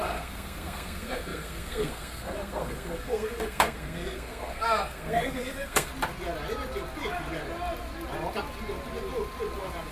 Nanfang-ao, Su'ao Township - Chat
A group of taxi drivers chatting and playing chess, There are close to selling fish sounds, Binaural recordings, Zoom H4n+ Soundman OKM II
Suao Township, Yilan County, Taiwan, November 2013